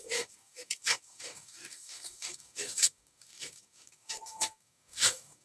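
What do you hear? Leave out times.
Thin kite paper crinkling and rustling as it is handled and cut with scissors: a scattered run of soft crackles and snips.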